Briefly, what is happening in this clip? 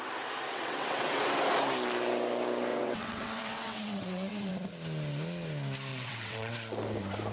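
Rally cars' engines revving hard and passing one after another on a tarmac stage.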